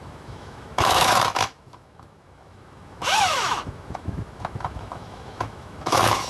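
A small electric motor run in three short bursts of about half a second each, with a rattling buzz; in the middle burst the pitch rises and then falls as the motor spins up and winds down.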